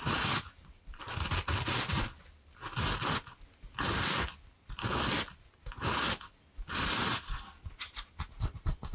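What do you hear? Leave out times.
Close-miked ASMR scratching and brushing on the microphone.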